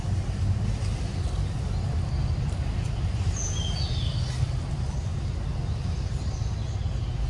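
Steady low rumble, with a few short, high, falling bird chirps about three and a half seconds in.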